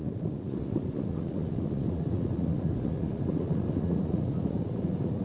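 A Romney, Hythe and Dymchurch Railway 15-inch gauge miniature steam locomotive approaching with its train of carriages. It makes a steady low rumble that grows slightly louder as it nears, with wind buffeting the microphone.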